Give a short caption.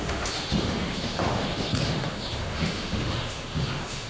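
Hoofbeats of a Thoroughbred horse trotting on the sand footing of an indoor arena.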